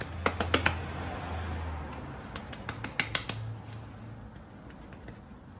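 Hands patting and pressing a ball of soft coxinha dough flat into a disc: quick, light slaps in small clusters, about half a second in and again around three seconds in, over a faint low hum.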